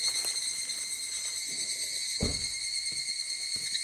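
Steady high-pitched insect calling that pulses rapidly near the end, with one low thump about two and a half seconds in.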